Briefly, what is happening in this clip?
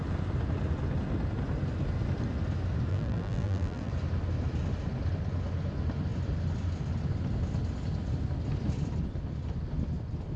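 Caterpillar D6H Series II bulldozer's six-cylinder diesel engine running steadily as the dozer works.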